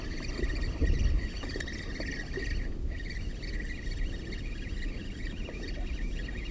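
Pond-side outdoor ambience picked up by an action camera: a low wind rumble on the microphone, under a steady high-pitched animal chorus that breaks off briefly about three seconds in.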